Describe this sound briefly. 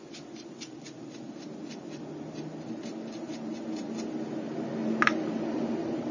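Paintbrush dabbing black acrylic paint onto a rough, rock-textured diorama piece.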